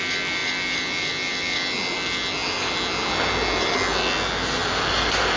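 Cordless hair clipper running with a steady whine while its blades cut short hair around the ear. About three seconds in the cutting grows louder and rougher.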